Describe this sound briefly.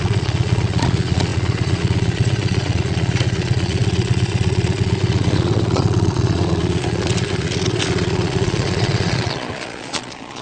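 2010 Triumph Bonneville's air-cooled parallel-twin engine idling steadily.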